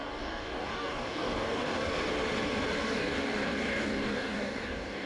Sound effects > Vehicles
Tram 2025-10-27 klo 20.13.02 97
Public-transport, Tram